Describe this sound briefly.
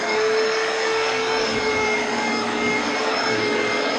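Oreck XL2 upright vacuum cleaner running continuously, with a steady motor whine over the rush of air.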